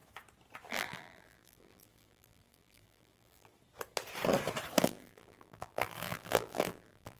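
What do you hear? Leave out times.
Scissors cutting through packing tape along the seam of a cardboard shipping box.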